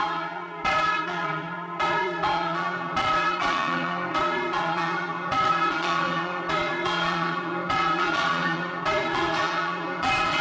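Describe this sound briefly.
Electrically swung church bells ringing a doppio peal, heard close inside the belfry.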